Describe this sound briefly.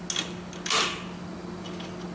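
Sharp metallic clicks and clinks of a half-inch wrench working the steel jacking nuts on the threaded rods under a deck leg: two early on.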